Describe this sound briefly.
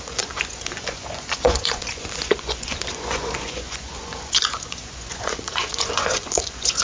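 A person chewing and biting into a slice of pizza.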